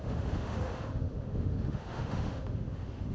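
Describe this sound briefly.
Wind buffeting the microphone during a downhill ski run, a heavy steady rumble. Over it.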